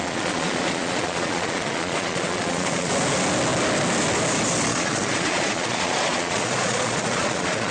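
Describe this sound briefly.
Engines of several small winged sprint-style dirt-track race cars running together, a loud, steady, blurred engine noise that overloads the recording.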